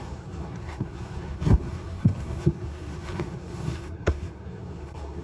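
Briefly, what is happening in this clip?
Hiking shoes being pulled on and set down on a wooden floor: a run of separate dull knocks and thumps.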